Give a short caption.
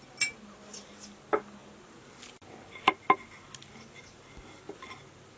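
Kitchenware being handled during pastry making: scattered light clicks and knocks.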